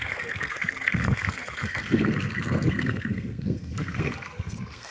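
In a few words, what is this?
water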